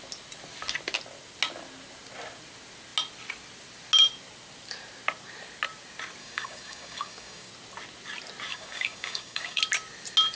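Metal spoon clinking against a ceramic bowl while stirring cornstarch into water to dissolve it: scattered light clinks with a short ring, the loudest about four seconds in, coming quicker near the end.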